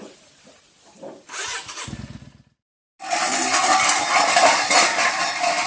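Yamaha XVS400 Drag Star's V-twin engine running loudly and steadily for the last few seconds, after a short low rumble about one and a half seconds in and a brief break.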